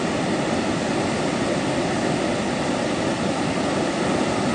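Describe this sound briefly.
Steady roar of ocean surf breaking.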